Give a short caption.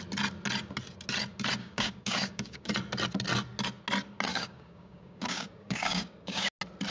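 Thick freezer frost being scraped, one scraping stroke after another.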